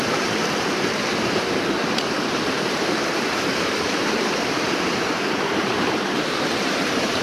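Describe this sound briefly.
Fast-flowing mountain creek rushing over rocks into pools: a steady, even rush of water.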